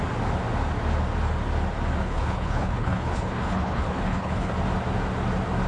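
Bizon Rekord combine harvester's diesel engine running steadily at a constant speed.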